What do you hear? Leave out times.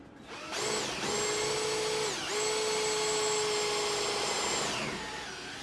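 Power drill driving a self-drilling drywall anchor into a wooden stud.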